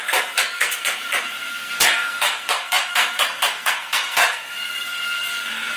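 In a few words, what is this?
toy hammer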